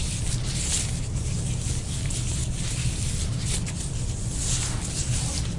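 Hands rubbing and kneading lotioned skin on a person's back, soft swishing strokes that swell and fade irregularly about once a second, over a steady low hum.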